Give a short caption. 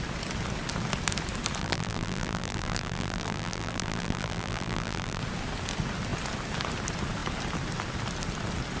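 Steady rain ambience with a fireplace crackling in it: an even hiss of rain with sharp pops scattered at irregular moments.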